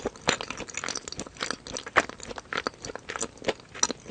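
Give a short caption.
Close-miked eating of crispy fried food, a fried cream cheese ball among it: crisp bites and steady crunchy chewing throughout.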